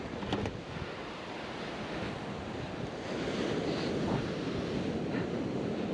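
Ocean surf breaking and washing up on a sandy beach, a steady rush that swells a little partway through, with wind buffeting the microphone. A brief knock about half a second in.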